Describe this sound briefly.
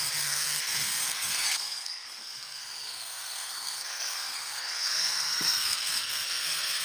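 Electric angle grinder with a flap disc grinding a steel motorcycle frame tube: a steady high motor whine over a rasping grind.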